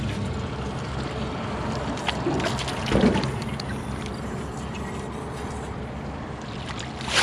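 Boat motor running with a steady low hum, with a thump about two and a half seconds in. Near the end, water splashes as the landing net goes in around the hooked salmon.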